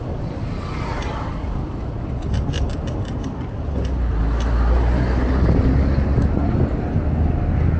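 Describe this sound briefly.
Riding noise from a bicycle on the move: a steady rumble of wind and road, with scattered sharp clicks and rattles.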